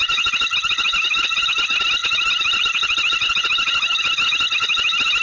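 Dense night chorus of small calling animals: a steady, fast-pulsing trill layered in several high-pitched bands.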